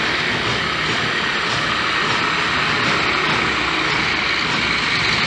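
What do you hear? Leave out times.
Loud, steady propeller-aircraft engine drone from a twin-propeller flying-wing stunt-show aircraft, both propellers spinning.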